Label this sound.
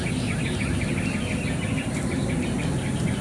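monkey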